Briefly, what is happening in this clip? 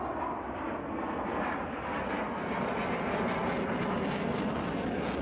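Loud, steady jet aircraft engine noise, a dense roar that holds for the whole stretch.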